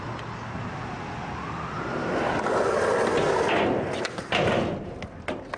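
Skateboard wheels rolling, growing louder as the skater rides toward the camera, then sharp clacks of the board in the last second or so. A siren wails under it, falling and then rising in pitch.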